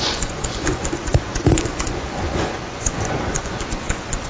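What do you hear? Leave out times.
Laptop keyboard typing: irregular key clicks, faint.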